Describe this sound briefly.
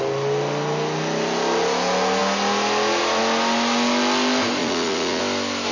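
2006 Dodge Ram SRT-10's 8.3-litre V10, running through long-tube headers and Cherry Bomb Vortex mufflers, making a full-throttle pull on a chassis dynamometer.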